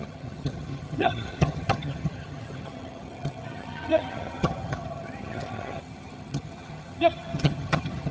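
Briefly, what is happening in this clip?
A football being struck again and again during a goalkeeper reaction drill: sharp thuds of boots kicking the ball, the ball hitting gloves and bouncing on turf, coming at irregular intervals.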